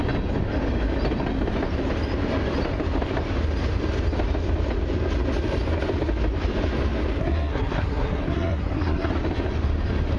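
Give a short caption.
Freight cars of a long mixed freight train (tank cars, gondolas and covered hoppers) rolling steadily past: a continuous low rumble of steel wheels on rail, with light clicking as the wheels cross the track joints.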